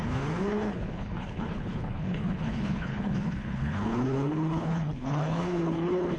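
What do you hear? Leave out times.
Ultra4 race Jeep Cherokee XJ's engine, heard from inside the cab, revving up and falling back again and again as the throttle is worked over rough trail. Occasional short knocks are mixed in.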